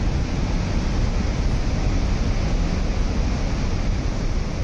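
Water pouring through the open spillway gates of the Sardar Sarovar dam, a steady, loud rushing of falling and churning water.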